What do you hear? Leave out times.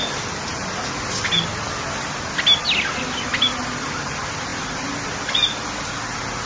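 Budgerigars chirping.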